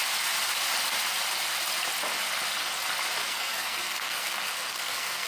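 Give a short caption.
Masala-coated fish pieces deep-frying in hot oil in a kadai on a medium flame: a steady, dense crackling sizzle.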